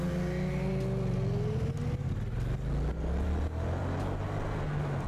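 Triumph Street Cup's parallel-twin engine pulling under acceleration, its pitch climbing slowly over the first couple of seconds and again briefly later, with wind noise on the bike-mounted camera.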